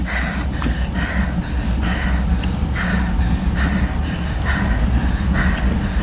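A cyclist breathing hard on a steep climb, one heavy breath about every second, over a steady low rumble of wind and road on the microphone.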